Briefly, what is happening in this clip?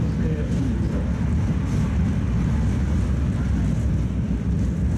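Tatra T3 tram running along the track, heard from inside the passenger car: a steady low rumble of wheels and running gear.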